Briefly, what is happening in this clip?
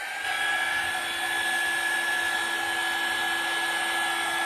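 A few small clicks and knocks.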